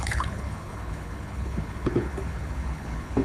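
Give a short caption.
Water from a mini pump's outlet tube running and dripping into a hand-held bottle as it fills.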